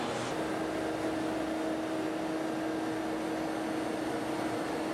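Practical CNC Dual 2 router running under power, its 10 HP spindle and machine giving a steady, loud mechanical noise. About half a second in a steady mid-pitched whine sets in and holds.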